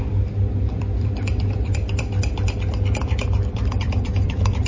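A spoon stirring thick chocolate mug-cake batter, clicking and scraping against the sides of the mug in quick, irregular strokes.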